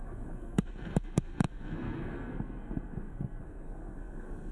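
Consumer F2 fireworks battery (Wolff Cool Beauty) firing: four sharp bangs in quick succession about a second in, over continuous crackling and rumble from the shots.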